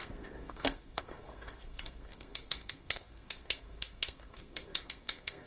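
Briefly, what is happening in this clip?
Shimano Dura-Ace 9070 Di2 lever shift buttons pressed over and over.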